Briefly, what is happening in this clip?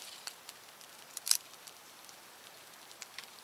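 Small wood campfire of split logs and twigs crackling, with scattered sharp pops.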